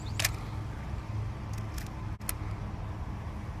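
Clicks from a fully mechanical 1970s film camera as its film advance is wound on after loading, bringing the frame counter toward zero: one sharp click just under half a second in and fainter clicks around two seconds in, over a steady low rumble.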